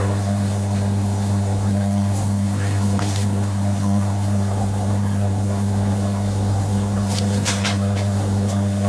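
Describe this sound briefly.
Front-loading washing machine running with a steady low hum.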